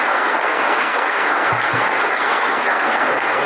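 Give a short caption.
Audience applauding steadily.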